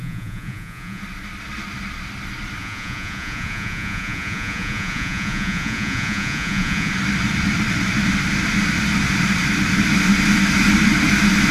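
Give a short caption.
Zip-line trolley running down the steel cable with wind rushing past, growing steadily louder as speed builds.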